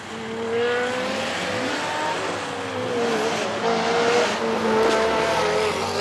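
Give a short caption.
Supercar engines accelerating hard, the engine note climbing and dropping repeatedly as it revs.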